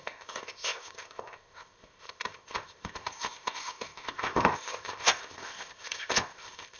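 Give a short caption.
Thin paperboard carton pried open at its glued seams and unfolded flat by hand: the card tears, crackles and rustles.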